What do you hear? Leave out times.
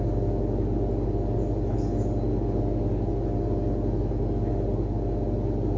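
A steady low hum with several held tones, unchanging throughout.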